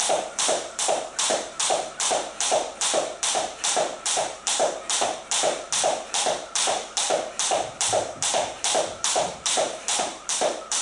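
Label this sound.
jump rope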